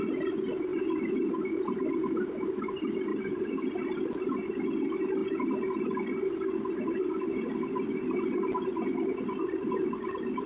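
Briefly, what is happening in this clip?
A heavy tow truck's diesel engine running steadily while it works the winch, a low, even rumble with faint scattered ticks over it.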